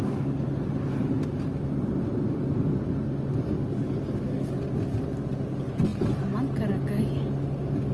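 Steady engine and road noise of a moving car, heard from inside the cabin as a continuous low drone.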